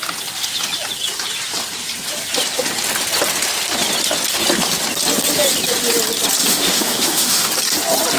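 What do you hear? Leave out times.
Domestic chickens clucking in their pens, with many short scratching and rustling sounds as the birds move about on the straw.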